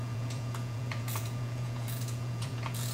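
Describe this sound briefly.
Socket ratchet clicking in short, irregular strokes as an 11 mm socket loosens the exhaust muffler clamp bolt, over a steady low hum.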